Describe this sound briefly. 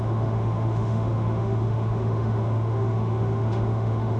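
Airbus A330-300 cabin noise during the climb, heard from a seat inside the cabin: a loud, steady drone of the Rolls-Royce Trent 700 engines and airflow, with a strong low hum and a few steady tones, and a few faint ticks.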